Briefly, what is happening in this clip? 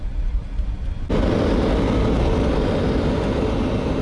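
Vehicle running, heard from inside the cab: first a low, uneven rumble.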